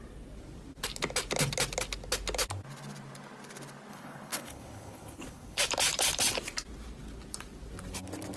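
Small brush scrubbing the parts of a disassembled rotary potentiometer while it is cleaned. The rapid scratchy strokes come in two bursts: a longer one about a second in and a shorter one past the middle.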